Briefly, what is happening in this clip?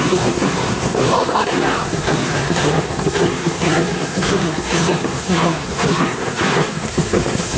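Small steam locomotive running along the track: a steady hiss of steam with the wheels clicking over the rail joints.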